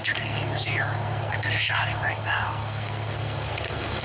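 A man whispering a few short phrases, breathy and quiet, over a faint steady low hum.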